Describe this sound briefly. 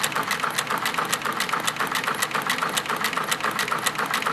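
Roughly 90-year-old WWII-era shuttle loom running steadily while it weaves narrow olive-drab webbing, a loud, fast, even mechanical clatter.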